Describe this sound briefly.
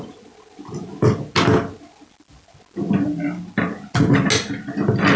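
K'nex plastic rods and connectors being handled and snapped together by hand: irregular clicks and rattling plastic scraping.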